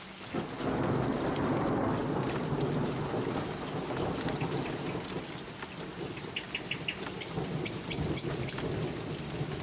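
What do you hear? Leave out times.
Steady rain of a light summer thunderstorm.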